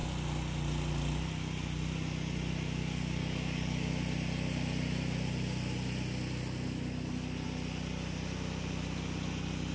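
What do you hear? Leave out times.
Gasoline engine of a walk-behind rear-tine garden tiller running steadily while tilling sand into clay soil.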